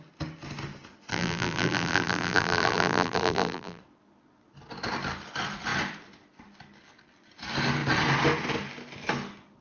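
Metal ice cream scoop scraping across a frozen coffee and condensed-milk mixture in a glass baking dish, shaving it into flakes, in three strokes of a few seconds each.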